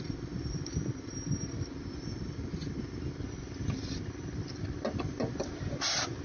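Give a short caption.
Metal parts of used grass-cutter engines clinking and knocking now and then as they are handled, over a steady low hum.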